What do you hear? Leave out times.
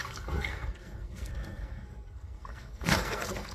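Shallow lake water splashing in a few short bursts as a large carp is handled in it by hand.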